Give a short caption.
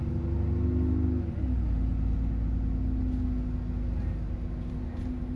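Alexander Dennis Trident 2/Enviro 400 double-decker bus's Cummins diesel engine and transmission heard from inside the saloon while the bus is under way.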